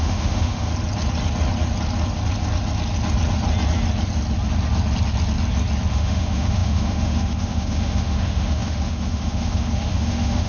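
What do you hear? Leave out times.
Engine idling steadily, an even low rumble with no revving.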